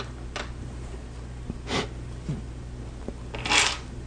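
Plastic Lego pieces clicking and rattling as they are handled, with a few light clicks early on. Near the end comes a louder, brief rattle of loose bricks being raked across the table.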